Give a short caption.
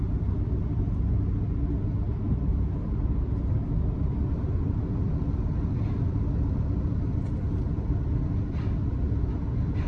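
Truck's diesel engine idling: a steady low rumble with a constant hum, heard from inside the cab, with a few faint clicks.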